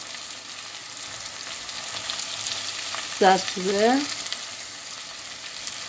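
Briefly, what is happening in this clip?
Diced onion, carrot and potato frying in butter in a pot, a steady sizzling hiss.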